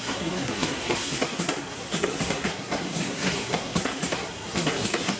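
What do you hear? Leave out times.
Electric train, the 485 series EMU, rolling slowly through station pointwork: dense, irregular clicking of wheels over rail joints and switches above a low rumble.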